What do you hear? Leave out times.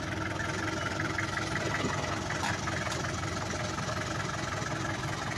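Pickup truck engine idling steadily.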